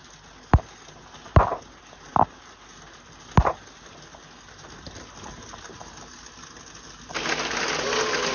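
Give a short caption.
Rain dripping.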